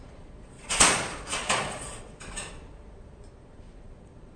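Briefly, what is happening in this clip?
A knife tapping and cracking a hen's eggshell: a run of short, sharp clicks and knocks.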